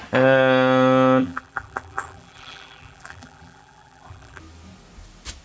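A man's voice holding a flat, level "uhhh" for about a second, followed by a few faint light clicks of a plastic vertebra model being handled.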